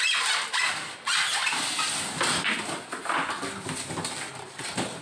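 Cardboard carton being dragged up and off a chest freezer: stiff cardboard scraping and rubbing in irregular bursts, with a few squeaky rubs.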